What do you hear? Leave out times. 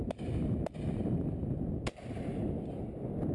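Shotguns firing irregularly, many shots in a row, some close and some distant, over a steady low wind rumble on the microphone.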